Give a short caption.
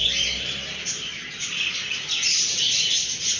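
Many caged birds chirping and squawking at once: a continuous, busy high-pitched chatter that runs without pause.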